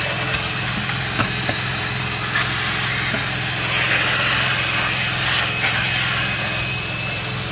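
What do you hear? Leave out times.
A machine's motor running steadily with a high whine.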